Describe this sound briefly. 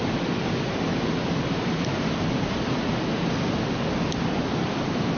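Steady rushing of flowing water: an even, unbroken hiss, with a few faint ticks on top.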